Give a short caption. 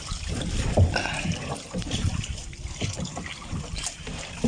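Irregular knocks and thumps on a small wooden outrigger boat with bamboo outriggers as the crew move about and work from it, over a steady hiss.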